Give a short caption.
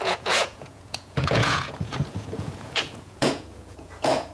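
Handling of a small wood-and-PVC-pipe mechanism on a workbench: scattered sharp clicks and knocks.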